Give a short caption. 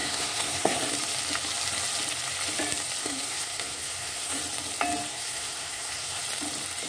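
Sliced onions and cumin seeds sizzling in hot oil in a metal pot, with a wooden spoon scraping and knocking against the pot now and then as they are stirred and fried.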